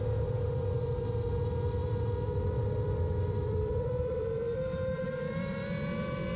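FPV quadcopter's brushless motors and propellers whining steadily, rising slightly in pitch near the end, with wind rumbling over the onboard camera's microphone.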